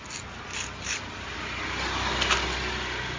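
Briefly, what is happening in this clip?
Sheets of newspaper crinkling in the hands as they are pressed onto a whole roast pig.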